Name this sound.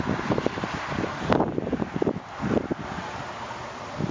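wind noise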